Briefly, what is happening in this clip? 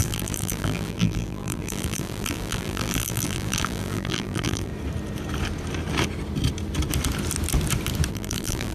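Dry leaves crackling and tearing as they are fed through a hand-powered LEGO shredder's plastic rollers, with many irregular sharp clicks.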